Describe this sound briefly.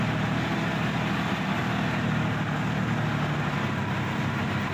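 Sonalika DI-50 RX tractor's diesel engine running steadily at an even speed, heard from the driver's seat as it drives through a flooded paddy field.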